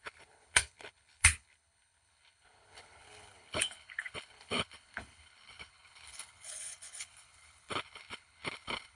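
Two sharp clicks about half a second in, then softer taps and clicks and rustling handling noise from tools and hands at a miniature pottery wheel.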